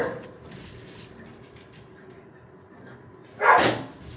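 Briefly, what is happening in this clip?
A dog barking.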